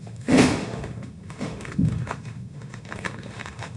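Plastic crinkling in the hands: a brief rustle about half a second in, the loudest, and a fainter one about two seconds in, with small handling clicks between.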